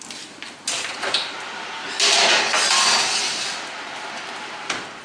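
An oven door is opened with a knock, and a pie dish is slid onto the wire oven rack with a scrape and a rustle of baking paper. A heavier thud near the end fits the oven door shutting.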